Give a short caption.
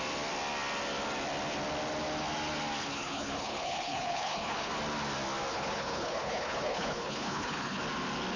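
Dirt-track race cars running flat out around the oval, loud enough to overload the recording. Several engines overlap, their pitch rising and falling as the cars come past and go away.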